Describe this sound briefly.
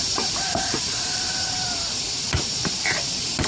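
Machete chopping sugar cane stalks.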